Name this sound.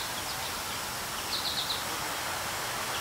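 bird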